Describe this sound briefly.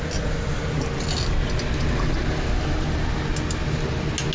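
Steady low mechanical hum.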